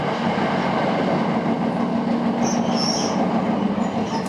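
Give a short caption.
Sanyo Electric Railway 5000 series electric train running at speed, heard from inside a passenger car: a steady noise of wheels on rails.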